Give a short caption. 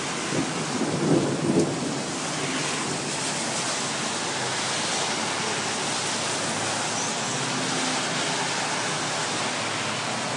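Steady rain falling, with two rolls of thunder.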